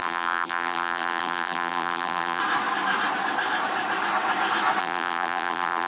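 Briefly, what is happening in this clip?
HO scale model steam locomotives and passenger cars running on the layout: a steady steam-like hiss from the locomotives' sound with running noise on the track and a few faint ticks.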